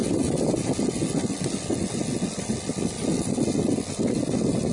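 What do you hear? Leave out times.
Fishing reel being cranked in three stretches.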